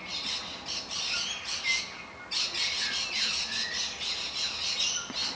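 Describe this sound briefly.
Laughing kookaburra calling: a rapid cackling laugh of fast repeated notes, coming in about three bouts with short breaks between them.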